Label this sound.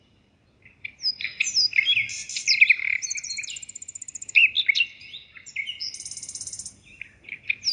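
songbird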